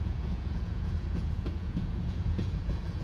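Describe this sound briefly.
Freight train tank cars rolling steadily past at close range: a constant low rumble with the wheels clicking over the rails.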